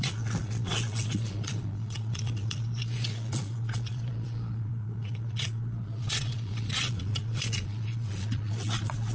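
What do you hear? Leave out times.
Scattered clicks and rattles of small hard objects being handled.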